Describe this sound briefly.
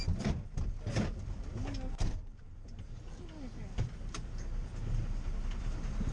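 Clicks and knocks from the fire engine's cab as the crew climbs out.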